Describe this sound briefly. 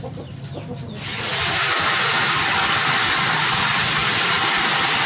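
Tempe slices sizzling in hot oil in a wok.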